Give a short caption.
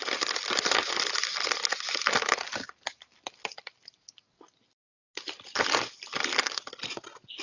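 Crunchy chips being chewed close to the phone's microphone, in irregular bursts split by short silent gaps, with the chip bag crinkling now and then.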